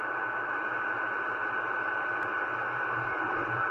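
Kenwood R-1000 shortwave receiver on an open HF single-sideband air traffic channel between transmissions: steady, muffled static hiss with a thin steady whistle running through it.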